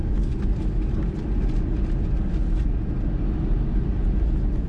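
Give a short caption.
Car travelling along a road: steady engine and road rumble.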